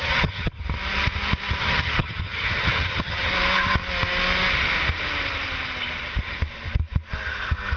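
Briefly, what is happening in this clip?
Onboard sound of a Rotax 125 two-stroke single-cylinder kart engine at racing speed. It revs up in long climbs along the straights and drops off into the corners, again and again. A steady rush of wind on the microphone runs over it.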